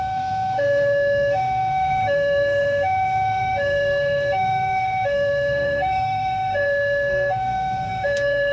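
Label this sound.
crossing alarm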